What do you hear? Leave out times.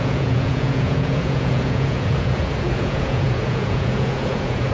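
Steady low mechanical hum of a gym's ventilation or air-conditioning plant.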